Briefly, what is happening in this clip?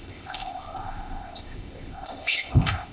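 Lovebirds chattering in short, high-pitched squeaky chirps.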